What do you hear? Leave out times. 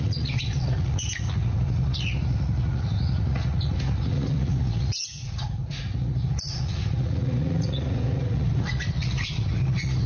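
Caged Fischer's lovebird chirping in quick, shrill bursts of short calls, over a loud steady low hum.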